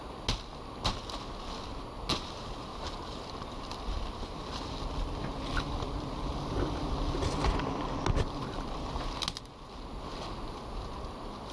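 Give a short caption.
Irregular sharp cracks and snaps of twigs and branches, with leaves rustling, as a climber works through the foliage of a tree, over a steady hiss.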